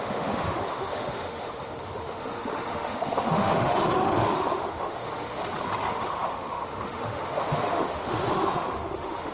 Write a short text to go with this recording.
Recorded with a Sound Devices MixPre-3 and a pair of DPA 4060s.